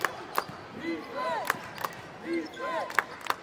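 Basketball game sounds on a hardwood court: sneakers squeaking in short rising-and-falling chirps and a basketball bouncing in sharp knocks, often in pairs, over a background of arena crowd noise. A louder burst of crowd noise fades just after the start.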